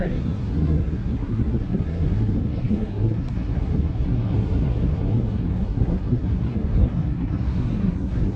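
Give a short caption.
Strong wind buffeting the microphone with a steady low rumble, over ocean surf breaking and washing up the beach.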